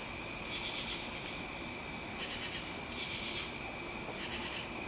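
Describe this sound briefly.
Chorus of night insects: a steady high trill.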